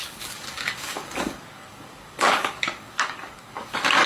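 Plastic parts bags crinkling and rustling in the hands in irregular crackles, loudest about halfway through and again near the end.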